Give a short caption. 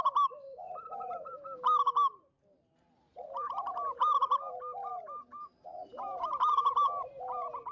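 Zebra doves (Indonesian local perkutut) cooing in repeated rapid, rolling phrases of falling notes, the calls overlapping almost without a break.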